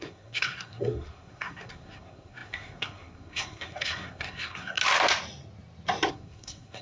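Plastic clicks and scrapes as a parking-light bulb holder is twisted and pulled out of a motorcycle headlight housing by hand: a handful of sharp clicks at irregular intervals, the loudest about four and a half seconds in.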